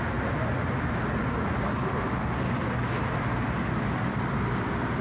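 Steady low vehicle rumble, a constant hum with a haze of traffic-like noise over it.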